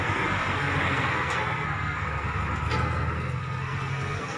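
An engine running steadily with a low even hum, and a couple of faint clicks about a second and a half and two and a half seconds in.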